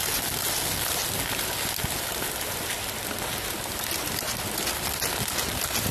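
Fish grilling over an open fire: irregular sharp crackles and pops over a steady sizzling hiss.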